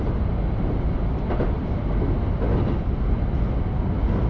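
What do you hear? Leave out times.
Keihan electric train running at speed, heard from inside the driver's cab: a steady rumble of wheels on rail with scattered sharp clicks over the rail joints and points.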